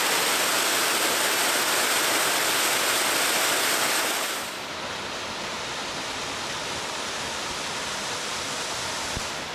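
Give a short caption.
Steady rush of water from a small cascading creek waterfall.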